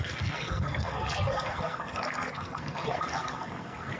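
Seawater lapping and trickling among the shoreline rocks, with soft low bumps scattered through.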